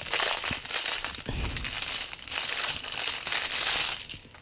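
Thin clear plastic bag crinkling and rustling as hands work a bundle of plastic transfer pipettes out of it. The crinkling dies away shortly before the end.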